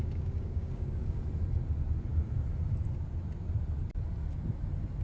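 A car driving on the road: steady low rumble of engine and road noise, with a brief dropout about three and a half seconds in.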